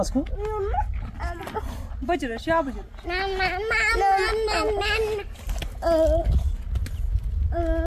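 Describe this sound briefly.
Voices of adults and small children talking and calling out in several separate bursts.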